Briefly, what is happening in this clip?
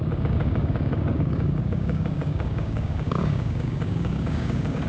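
Off-road dirt bike engine heard close up.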